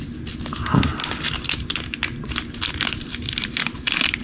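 Clear plastic bag around a slot car body crinkling as it is handled, with many irregular sharp crackles that grow thicker near the end.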